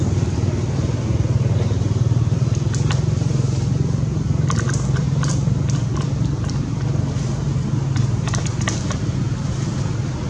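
Thin plastic water bottle crinkling and cracking as a macaque grips and bites it, in scattered clusters of sharp crackles, over a steady low rumble.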